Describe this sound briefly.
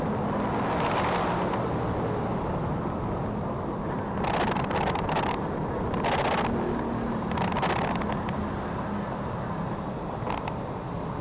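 Motorcycle engines running on the move in a group ride, their pitch rising and falling with the throttle, under a heavy rush of wind on the microphone.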